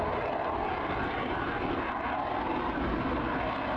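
F/A-18 Hornet-type fighter jet in flight, its engines making a steady rushing noise with no rise or fall.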